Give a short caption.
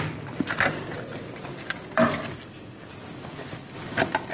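Pliers and gloved hands working the rusted parking brake shoe hold-down springs and clips off the backing plate: irregular metallic clicks, clinks and scrapes.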